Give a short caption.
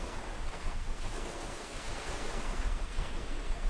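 Wind rumbling heavily on the microphone over sea waves washing against a rocky shore.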